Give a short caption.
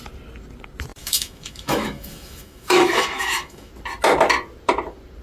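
Hands and a tool working screws out of a printer's plastic casing: scattered clicks, knocks and rattles of metal on plastic.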